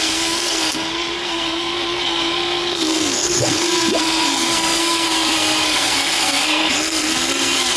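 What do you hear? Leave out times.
Small electric motor of a remote-control toy vehicle whining steadily, its pitch wavering as it runs.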